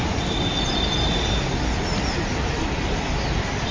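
Steady outdoor background noise by a flooded river, an even rush with no clear single source. A faint thin high tone sounds for about a second near the start and again briefly near the end.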